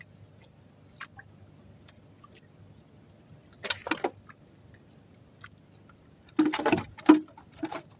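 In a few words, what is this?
fishing line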